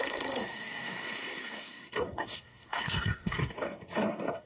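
Power tool spinning out a long 18 mm body-mount bolt, cutting off about half a second in and winding down. About two seconds in come irregular metallic clinks and knocks, with one brief ringing note, as the bolt is worked loose and pulled from the mount.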